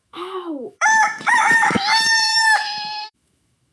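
A girl's voice making a loud, high-pitched, rooster-like call. A short falling hum comes first, then about a second in a held squealing note starts and breaks off suddenly after about two seconds.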